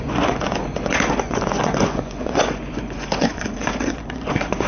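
Scissors snipping through clear packing tape and plastic wrap on a cardboard box, with crinkling plastic and irregular sharp clicks, the loudest about a second in.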